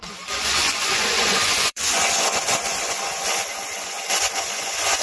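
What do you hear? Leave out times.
Cordless ratchet running in four long bursts, backing out the jet pump mounting bolts.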